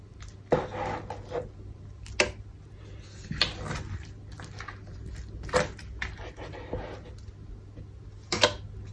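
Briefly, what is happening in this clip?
Soft butter being scooped with a spoon from a plastic tub into an aluminium pot.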